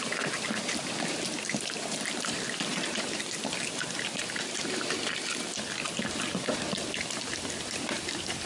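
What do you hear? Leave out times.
A mother dog and her 4.5-week-old puppies eating from a shared bowl: faint, irregular chewing and crunching, a steady scatter of small clicks.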